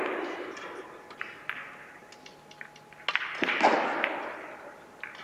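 Russian pyramid billiard shot: a sharp click of the cue striking the ball and balls colliding, then the balls rolling across the cloth. A second sharp knock of ball on ball or cushion comes about three seconds in, followed by more rolling and a few light ticks as the balls settle.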